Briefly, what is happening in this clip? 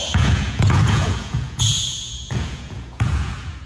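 A basketball is dribbled hard on a hardwood court in a string of sharp bounces. Several brief high squeaks come from sneakers gripping the floor as the player plants and spins into the finish.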